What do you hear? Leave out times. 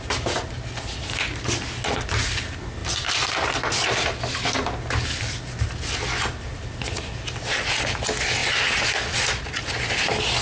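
Loose sheets of paper and cardstock rustling as a stack of journal pages is shuffled, flipped through and rearranged by hand, with many short, irregular crinkles.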